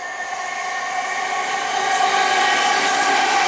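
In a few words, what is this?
electric train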